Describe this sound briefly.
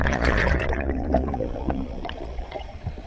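Steady rushing noise aboard a rigid inflatable boat: engine, wind and water against the hull.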